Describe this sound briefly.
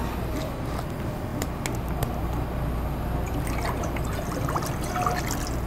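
Water faintly poured from a plastic bottle into a cooking pot, with a few light clicks of handling.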